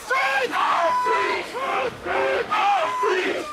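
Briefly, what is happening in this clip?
A large crowd of people shouting and yelling over one another, loud and unbroken, with many voices overlapping at once.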